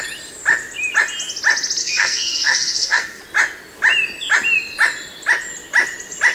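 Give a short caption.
Emerald toucanet calling.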